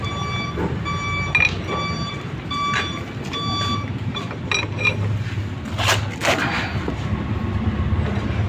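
A vehicle's reversing beeper sounding in an even series, a little under two beeps a second, stopping a bit over three and a half seconds in, over the low rumble of an idling engine. Then a few sharp knocks.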